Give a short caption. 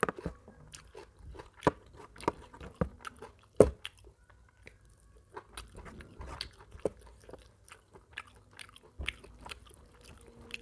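Close-miked eating sounds of rice and mutton curry eaten by hand: wet chewing and mouth smacking, with the squelch of fingers mixing rice into the gravy. Many irregular clicks and crackles run all through.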